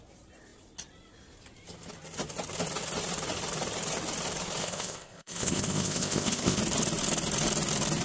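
Domestic sewing machine starting up about one and a half seconds in, gathering speed, then running steadily as it stitches a fabric waistband. There is a brief break a little past halfway.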